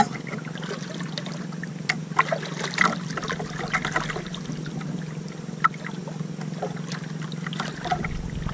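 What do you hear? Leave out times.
Small waves lapping and splashing against an outrigger canoe's hull and bamboo floats, with irregular small slaps and drips. A low rumble comes and goes several times, likely wind on the microphone.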